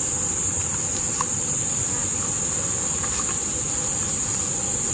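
Insects singing in a steady, unbroken high-pitched drone.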